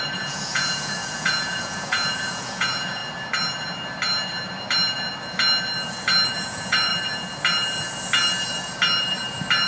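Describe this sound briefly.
A bell ringing in a steady, regular rhythm over the low running of an approaching Florida East Coast Railway diesel locomotive.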